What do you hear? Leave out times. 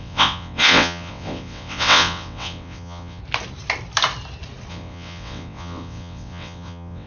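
Plastic engine-bay parts on a Jeep's 2.5L four-cylinder being unclipped and handled.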